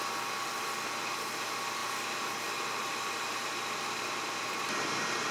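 Metal lathe running with the cutting tool feeding across the end of the spinning workpiece on a facing cut: a steady mechanical noise with a few steady tones, a little louder near the end.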